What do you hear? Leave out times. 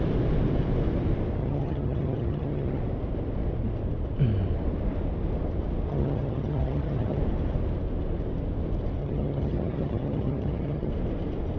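Motorcycle being ridden along a road.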